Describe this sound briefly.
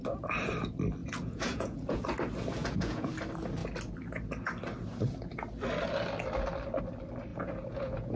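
Close-up chewing and mouth sounds of someone eating, with many small wet clicks and smacks and a few short murmurs.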